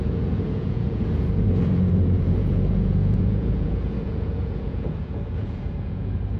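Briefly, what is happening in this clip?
Engine and road rumble heard from inside a moving bus's cabin, swelling and easing as it drives, with a steady hum and a few light rattles and clicks.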